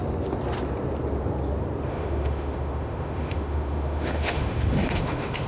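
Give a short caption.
Footsteps and shoe scuffs on a concrete tee pad during a disc golf run-up.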